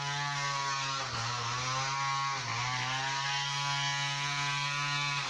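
Stihl chainsaw running at high speed while cutting timber, its engine note dipping briefly about three times as the chain bites and then recovering.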